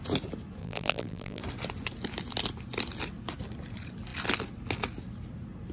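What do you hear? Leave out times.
Toiletries and plastic-wrapped packets being tossed and pushed into a zippered cosmetic pouch: irregular crinkling of plastic packaging and small clicks and knocks of bottles and tubes.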